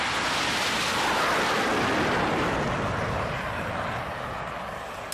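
Fighter jet passing low overhead: a roar that swells to a peak about one and a half seconds in, then slowly fades away.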